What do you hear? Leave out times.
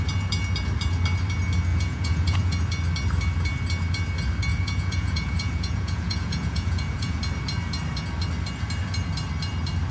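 Freight train cars rolling past, a steady low rumble from the wheels on the rails with a steady high-pitched tone above it, slowly getting quieter.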